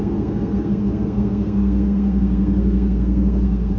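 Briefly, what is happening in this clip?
Yamaha crossplane inline-four superbike engine idling steadily through an SC Project titanium exhaust, a low, even drone without revving.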